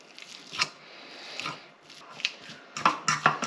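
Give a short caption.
A metal fork mashing boiled eggs in a white ceramic bowl: about nine sharp, irregular clinks and taps as the tines strike the bowl.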